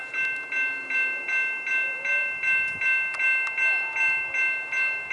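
Railroad grade-crossing bell ringing in a steady, even rhythm of about two and a half strokes a second, each stroke a bright three-tone ring that decays before the next, warning of an approaching train.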